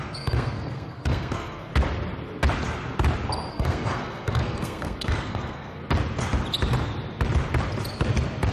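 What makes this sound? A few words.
basketball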